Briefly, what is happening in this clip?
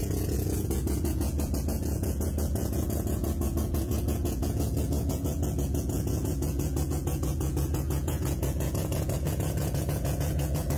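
Rotary engine of a drag car idling steadily, a loud, fast, even choppy pulse.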